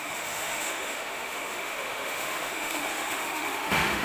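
Steady mechanical hum of workshop machinery with a faint steady whine, and one loud knock near the end.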